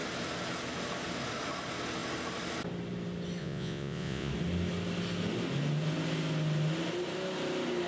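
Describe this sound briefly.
Jeep 4.6-litre stroker inline-six running on an engine dyno.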